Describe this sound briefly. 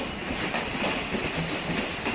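JR East E257-5000 series electric train pulling slowly into the platform, its wheels clicking over rail joints and points.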